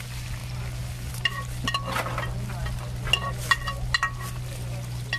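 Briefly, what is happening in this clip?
Fish pieces deep-frying in a pot of hot oil, sizzling steadily, while a metal utensil stirs them.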